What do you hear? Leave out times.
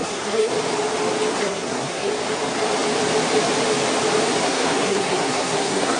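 Kitchen exhaust fan running steadily: an even rushing noise with a constant mid-pitched hum.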